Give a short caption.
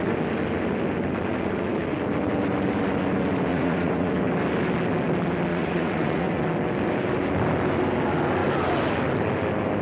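Propeller fighter planes' piston engines droning, several pitches sliding slowly up and down as the planes dive and pass, heard through an old film soundtrack with no high treble.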